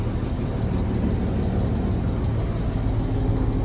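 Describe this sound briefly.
International DT466E inline-six turbo diesel catching and running through a 4-inch straight-pipe stack with no muffler, heard from inside the cab.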